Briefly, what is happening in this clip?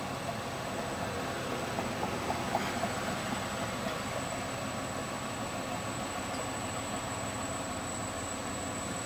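Freightliner Condor automated side-loader garbage truck running steadily with its diesel engine.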